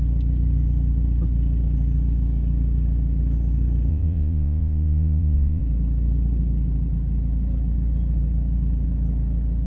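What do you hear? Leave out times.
A 2001 Saab 9-5 Aero's turbocharged four-cylinder engine idling, heard from inside the cabin as the car creeps forward in slow traffic.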